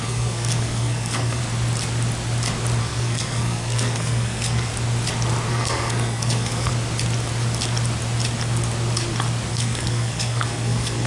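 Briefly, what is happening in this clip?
A greyhound licking dog ice cream out of a small cup.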